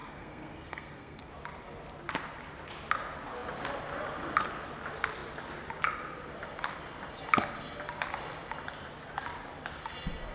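Table tennis rally: the plastic ball clicks sharply off the paddles and bounces on the table, about one click every three-quarters of a second, from about two seconds in until the rally ends near ten seconds. A few fainter, scattered clicks come before the rally.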